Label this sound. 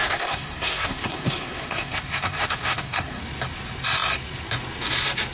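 pencil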